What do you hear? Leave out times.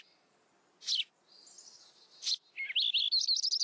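House sparrows chirping.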